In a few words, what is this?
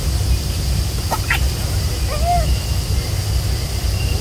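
animal call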